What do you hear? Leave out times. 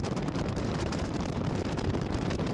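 Wind buffeting the microphone, a gusty rumbling.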